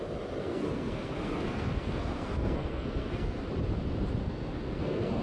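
Ocean surf washing onto the beach, with wind buffeting the microphone in low, ragged gusts.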